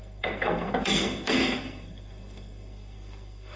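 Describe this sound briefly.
Scattered clicks and knocks.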